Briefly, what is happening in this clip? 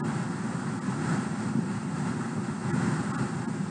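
Steady rushing noise, even throughout, with no clear tones.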